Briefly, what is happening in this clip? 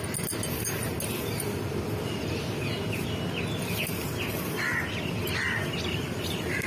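Crows cawing now and then, with other small bird calls and chirps.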